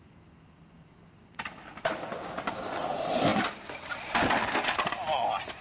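Skateboard wheels rolling on concrete, growing louder, then a hard clack about halfway through as the board lands on a metal stair handrail, followed by the board grinding along the rail for about a second and a half. The grind stops abruptly just before the end.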